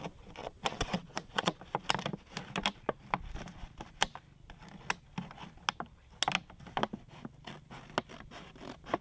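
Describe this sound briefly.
A thin clear plastic drink bottle being cut with a knife and handled, the plastic crinkling and crackling in quick irregular clicks and scrapes.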